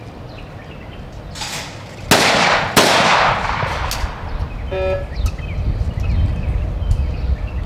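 A skeet shooter's break-action shotgun fires two shots about a second apart at a double, each with a fading echo. About a second later there is a small click as the gun is broken open.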